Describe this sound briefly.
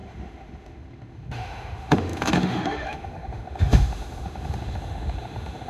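A felled tree trunk crashes to the ground.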